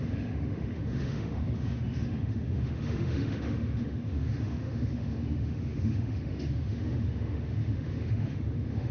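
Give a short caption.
Double-stack intermodal container well cars rolling slowly past, a steady low rumble of steel wheels on rail.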